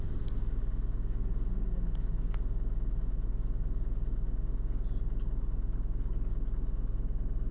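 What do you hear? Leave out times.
A steady low engine rumble with an even hum.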